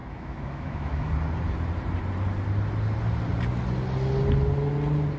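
SUV engine running as the car pulls away slowly towing a boat trailer: a low hum that builds about half a second in and eases off near the end.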